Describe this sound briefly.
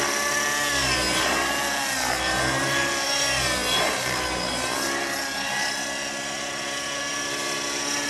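Aeolus 50 nitro RC helicopter in aerobatic flight.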